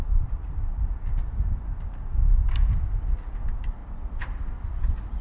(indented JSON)
{
  "title": "N Cascade Ave, Colorado Springs, CO, USA - Wind in the Trees",
  "date": "2018-04-28 16:27:00",
  "description": "Northwest Corner of South Hall Quad. Dead Cat used. Set 18\" off the ground on the stone base of a lamp post pointed up at the tree branches.",
  "latitude": "38.85",
  "longitude": "-104.82",
  "altitude": "1846",
  "timezone": "America/Denver"
}